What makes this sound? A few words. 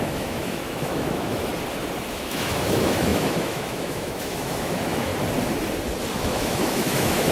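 ocean waves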